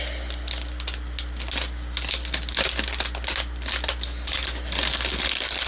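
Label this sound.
plastic bag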